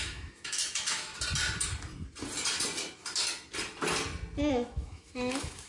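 Irregular metallic clanks and knocks as the steel frame and parts of a rice huller are handled and fitted together, with a couple of short voice sounds near the end.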